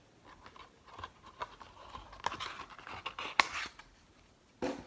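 Packing paper rustling and crinkling as it is pulled out of a leather platform sandal, among scattered clicks and knocks of the sandal being handled on a tabletop. The sharpest crinkle comes about three and a half seconds in.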